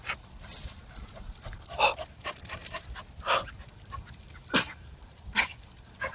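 A small dog panting in short, uneven huffs, about one a second, over a low rumble.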